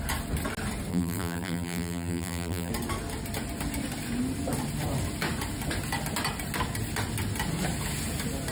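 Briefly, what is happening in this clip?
Garlic rice sizzling in oil on a teppanyaki steel griddle while two metal spatulas scrape and chop through it.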